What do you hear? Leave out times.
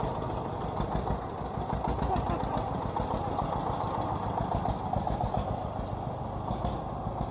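Single-cylinder diesel engine of a grandong, a homemade village farm truck, running steadily under way with a fast, even chugging.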